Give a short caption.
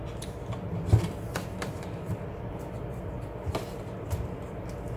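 Hands handling a plastic selfie-stick tripod and camera, fitting the camera onto it.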